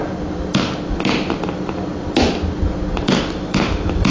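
A jar of powdered peanut butter tipped over a bowl to shake the powder out, giving five sharp, unevenly spaced taps over four seconds.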